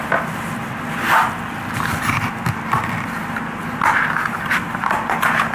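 PVC-covered cardboard pieces being handled and folded together: light scraping and rustling with a few sharp clicks and taps, the loudest about three and a half seconds in.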